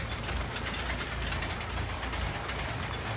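Small family roller coaster train running on its steel track while climbing, with rapid, steady clicking and rattling from the cars and track.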